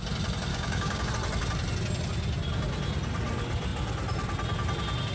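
Engine of an old, battered utility vehicle idling alongside, a steady low rumble, amid busy street traffic.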